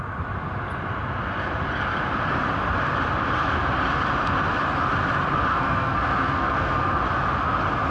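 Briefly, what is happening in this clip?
A 16-car Shinkansen bullet train running along an elevated viaduct.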